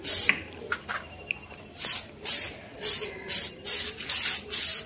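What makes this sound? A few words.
spray can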